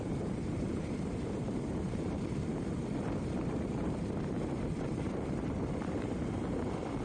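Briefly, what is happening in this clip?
Motorbike riding at speed.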